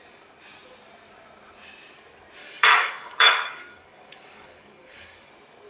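Two sharp metallic clinks on a frying pan, about half a second apart, each ringing briefly, over faint scraping of a spatula stirring flour in the pan.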